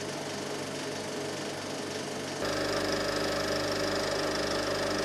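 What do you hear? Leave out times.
Cinema film projector running, its film mechanism giving a steady mechanical whirr and clatter.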